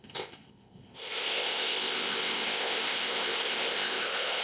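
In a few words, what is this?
belt sander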